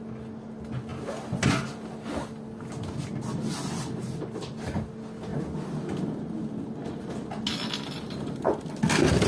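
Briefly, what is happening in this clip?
Silicone chair caster wheels being handled and fitted to a chair base: scattered clicks and knocks.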